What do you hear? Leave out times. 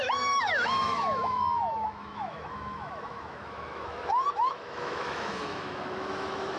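Sirens of emergency vehicles driving past in procession, several overlapping.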